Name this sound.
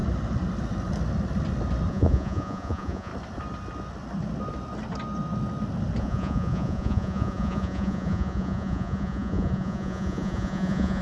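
excavator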